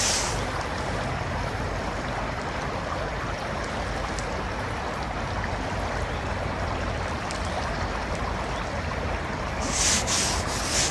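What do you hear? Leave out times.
Steady rush of a flowing river.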